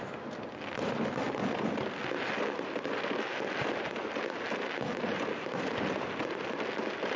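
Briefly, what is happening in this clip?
Aerial firework shells bursting one after another, with dense crackling between the bangs.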